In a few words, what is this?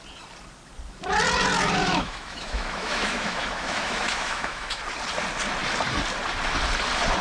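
elephant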